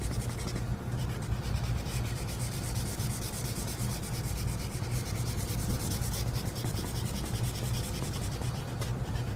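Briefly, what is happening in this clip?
Felt-tip marker rubbing back and forth across sketchbook paper in many quick strokes, coloring in a large area.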